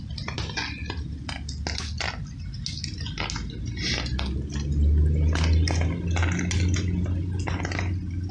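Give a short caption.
Tabby stray cat chewing and crunching dry treats close up, a run of short irregular crunches, with rain dripping around.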